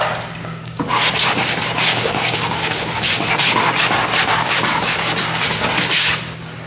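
400-grit sandpaper on a hand sanding block rubbed back and forth over primer on a car body panel, block-sanding the primer smooth to take out the scratches that the guide coat shows. The strokes start about half a second in, come about three a second, and stop near the end.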